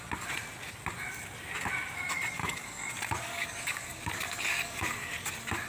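A basketball being dribbled on packed dirt ground: about nine sharp bounces at an even pace, roughly one every three-quarters of a second.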